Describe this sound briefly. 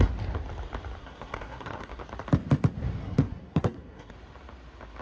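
Fireworks display.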